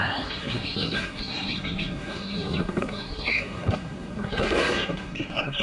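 Young chicks peeping in a brooder: many short, high-pitched chirps repeating throughout, with a couple of sharp knocks about three and a half and four and a half seconds in.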